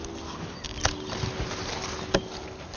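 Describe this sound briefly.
Garden scissors snipping cordyline leaves.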